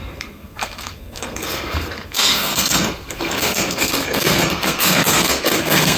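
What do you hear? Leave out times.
Clear plastic bag crinkling and rustling as it is handled, with a folded vinyl inflatable toy inside.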